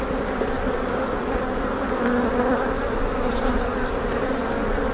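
Honeybees of an opened hive buzzing in a steady, continuous hum.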